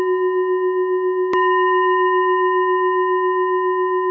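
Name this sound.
singing bowl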